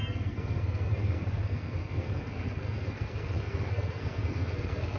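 Boat engine running steadily, a low continuous hum under an even wash of noise.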